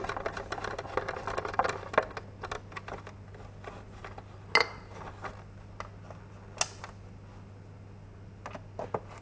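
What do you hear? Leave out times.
Hand screwdriver driving screws into the plastic chassis of a vintage toy vehicle.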